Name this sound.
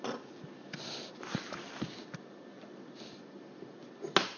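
Lego bricks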